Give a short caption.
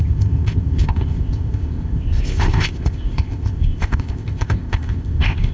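Screwdriver clicking and scraping on the screws of a Yamaha MT-15's oil filter cover as they are driven in on the engine case.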